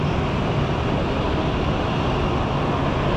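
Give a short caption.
Swiss Airbus A220's Pratt & Whitney PW1500G geared turbofan engines running at taxi power.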